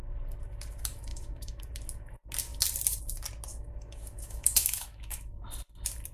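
Small plastic zip-lock bag of seed beads crinkling and rustling in the hands as it is opened and beads are shaken out, in quick irregular crackles.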